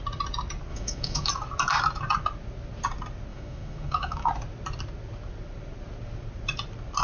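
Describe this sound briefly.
Laptop keyboard typing.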